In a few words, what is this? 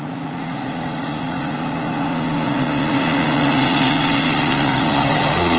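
light aircraft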